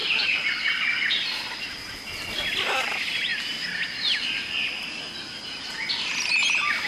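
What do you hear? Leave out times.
Many birds chirping and calling at once, a dense birdsong ambience of short chirps and quick whistled glides, over a steady high-pitched tone.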